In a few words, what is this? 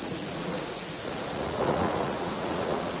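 cricket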